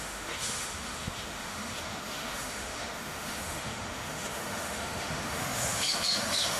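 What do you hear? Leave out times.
WAP-4 electric locomotive hauling a passenger train, approaching and growing steadily louder.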